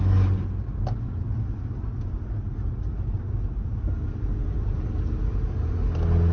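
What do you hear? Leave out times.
VW Caddy's turbocharged 1.9 TDI PD150 diesel engine pulling hard in third gear, heard inside the cabin over steady road noise.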